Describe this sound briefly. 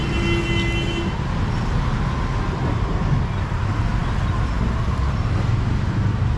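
Steady city street traffic, engines running with a constant low rumble.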